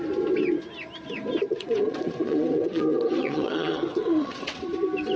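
Pigeons cooing: a low warbling coo that goes on with only brief pauses, with short high chirps from other birds over it.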